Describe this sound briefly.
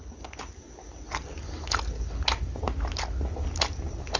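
Close-miked mouth sounds of eating rice and mutton curry by hand: wet chewing, lip smacks and quick clicky bites in an irregular run.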